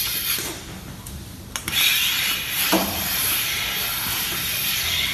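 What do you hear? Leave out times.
Vacuum milking machine teat cups hissing and sucking air as a milking unit is put onto a cow's teats, with several short knocks of the steel cups and hoses.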